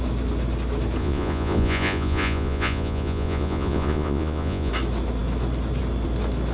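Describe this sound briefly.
A rag scrubbing acetone over a bare steel pistol slide: a steady, faint rubbing with scattered light clicks and taps from the slide and gloved hands.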